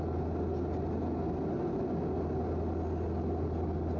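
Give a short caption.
Airliner cabin noise on approach with the landing gear down: the steady drone of the engines, a low hum under a broad rushing of airflow, unbroken throughout.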